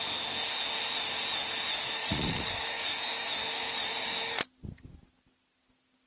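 Cordless drill running at a steady whine while drilling into a boat's bimini-top mounting, with a brief low thump about two and a half seconds in. The motor stops abruptly after about four and a half seconds.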